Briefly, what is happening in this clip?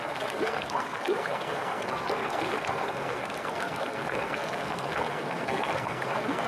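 Small waterfall: water splashing and trickling steadily, an even rush dotted with many small splashes.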